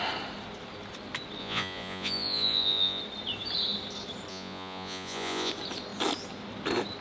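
Wild birds singing, with a long thin high whistle that slides down in pitch about two seconds in. A few short, light clicks from eating and utensils are scattered through it.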